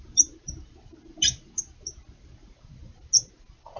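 Marker squeaking on a glass lightboard as small circles are drawn: a string of short, high squeaks at irregular intervals.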